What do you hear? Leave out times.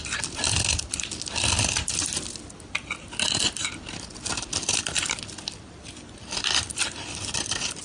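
Snap-off utility knife blade cutting and scraping into a dry bar of soap: repeated crisp crackling strokes as flakes and chunks break away, with short pauses between.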